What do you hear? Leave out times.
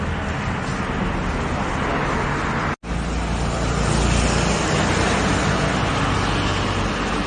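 Steady low rumble of traffic, with a few light metallic ticks and one sharp click as hands work at an engine's fittings.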